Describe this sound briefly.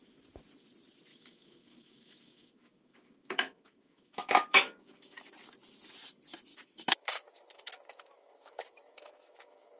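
Hand tools working a sand mold: scattered clicks and knocks.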